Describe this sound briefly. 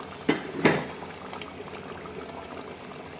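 Beef kosha gravy bubbling at a boil in a steel pot after a cup of water has been added to simmer the meat. A few sharp knocks sound over it.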